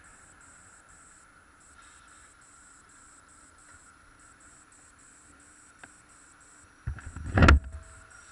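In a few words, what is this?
motorcycle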